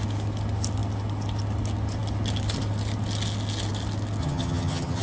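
Slime being worked by hands close to the microphone: soft, scattered sticky clicks and squishes. A steady low hum runs underneath.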